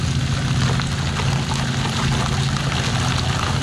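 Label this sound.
pouring concrete mix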